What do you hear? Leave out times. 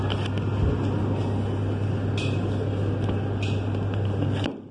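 Steady low hum of indoor room tone.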